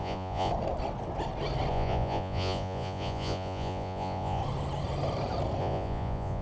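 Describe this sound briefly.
Traxxas electric RC car driving across a grass lawn, its motor and drivetrain whining and rattling.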